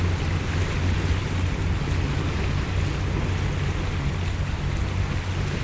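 Steady shoreline ambience: an even low rumble under a soft hiss of water, with no distinct events.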